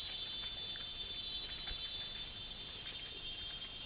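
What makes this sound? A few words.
insects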